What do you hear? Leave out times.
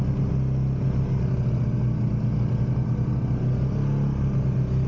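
Off-road utility vehicle's engine running steadily, its pitch wavering a little as the throttle changes.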